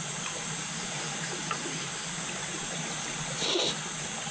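Pot of asam pedas fish broth simmering over the flame, a steady hiss, with a brief louder rush about three and a half seconds in and a sharp click near the end.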